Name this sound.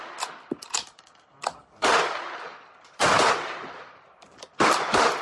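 gunshot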